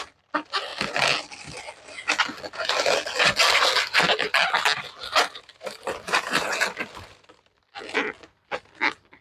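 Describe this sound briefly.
Inflated latex twisting balloons squeaking and rubbing against each other as a balloon ear is pushed and twisted into place on a balloon headpiece.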